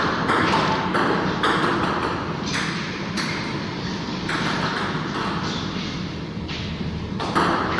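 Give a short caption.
Table tennis ball being struck back and forth.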